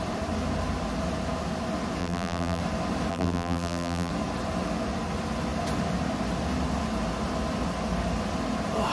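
Steady drone of running machinery, a constant low rumble with a faint steady hum over it and no change in speed.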